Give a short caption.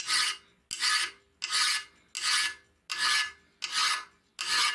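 A flat hand file scraping back and forth across the steel jaws of a pair of pliers held in a vise.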